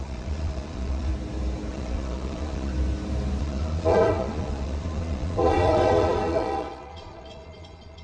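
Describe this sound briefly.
Diesel freight locomotive's air horn sounding at a grade crossing.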